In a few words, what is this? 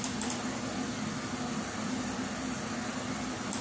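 computer mouse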